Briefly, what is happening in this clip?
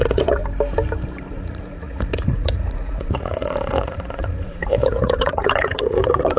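Underwater sound heard through an action camera's housing: scattered clicks and pops.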